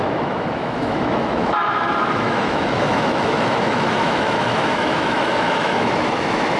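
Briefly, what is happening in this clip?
JR East E233-7000 series electric train pulling out of an underground station, its inverter and traction motors whining in a stack of tones that climbs steadily in pitch as it accelerates.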